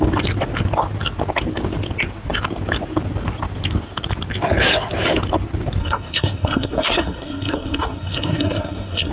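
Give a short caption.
Close-up chewing and biting of chicken feet and chicken head, with irregular small crunches of bone and cartilage and a few louder sharp crunches.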